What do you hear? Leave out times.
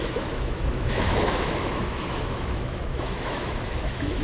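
Small sea waves breaking and washing up a sand beach.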